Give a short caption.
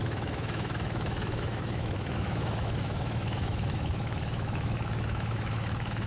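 Motorboat engine running steadily with a constant low hum, as a boat travels across the lake.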